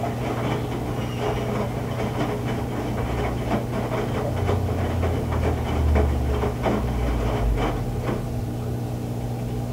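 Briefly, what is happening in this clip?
Electrolux EFLS517SIW front-load washer in its wash cycle: the drum tumbles wet laundry with irregular sloshing and splashing over a steady motor hum.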